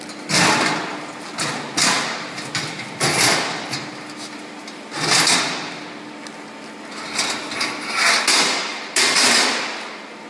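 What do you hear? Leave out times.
Stainless steel folding table's frame and legs clanking as they are swung open and set in place.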